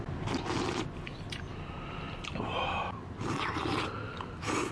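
A person slurping hot gedatang (dough-drop soup) from a bowl in a series of short slurps, about four in all.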